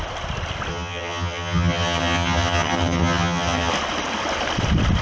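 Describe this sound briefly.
Fast river current rushing steadily, churning around the legs of a wading angler.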